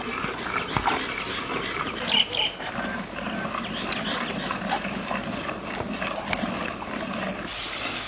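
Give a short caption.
Farmyard livestock sounds from cattle and calves gathered around a cow being hand-milked, with short animal calls and small knocks scattered throughout.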